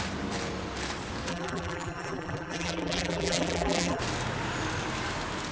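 Street ambience dominated by road traffic: a steady wash of passing vehicles that starts abruptly just after the beginning, swelling a little between about two and a half and four seconds in as one vehicle passes closer.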